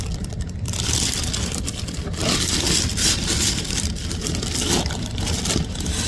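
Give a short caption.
Rustling and crinkling of packaging and yarn as someone rummages through a haul searching for a skein.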